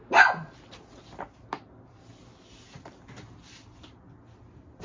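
Pet dog barking: one loud bark about half a second in, then a few much fainter short sounds.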